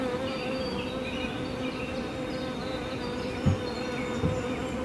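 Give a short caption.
Honeybees buzzing around an open hive, a low steady hum.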